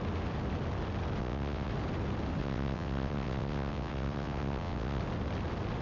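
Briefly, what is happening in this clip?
Piper Pawnee tow plane's piston engine and propeller running steadily at high power while towing a glider, a loud even drone with no change in pitch.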